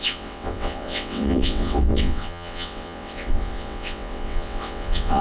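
Scattered sharp clicks and taps of chopsticks picking at stir-fried sundae on a metal tray, close to the microphone. A brief low voiced sound comes about one and a half seconds in, and a short hum near the end.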